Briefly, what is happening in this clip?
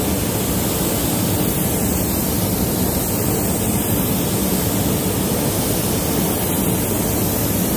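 Air spray gun (Weta, 1.3 nozzle at 1.8 bar) hissing steadily as it atomizes matte clear coat.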